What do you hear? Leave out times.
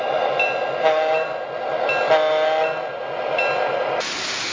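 O scale model diesel locomotive running.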